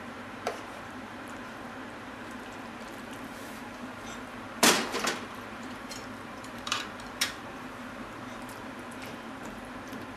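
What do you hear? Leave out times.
A spatula knocking and clinking against a pan and a baking dish as stir-fried eggplant and minced meat are scraped into the dish and pressed down.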